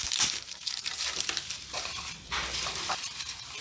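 Plastic cling film crinkling as a hand peels it back from a baking dish, loudest in the first half-second, then fainter scattered crackles.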